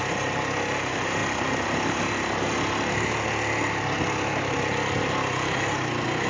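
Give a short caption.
A motor engine running steadily.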